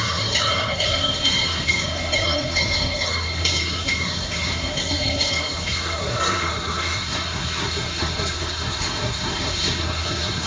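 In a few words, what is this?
steam locomotive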